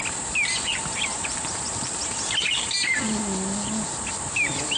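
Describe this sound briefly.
Wild birds chirping with many short calls that rise and fall, over a steady high insect buzz.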